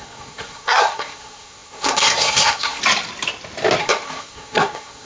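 A plastic colander of washed chilies, shallots and garlic being handled over a stainless steel sink, the tap off: scattered short knocks and drips of draining water, with one sharp knock near the end.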